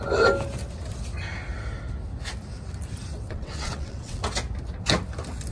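Gold Dayton wire wheel being pulled off the car's hub, metal and tyre scraping as it slides off, with a louder scrape about half a second in and a few sharp clicks near the end.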